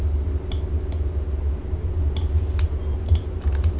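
A handful of separate, sharp computer mouse and keyboard clicks spread across the few seconds, over a steady low hum.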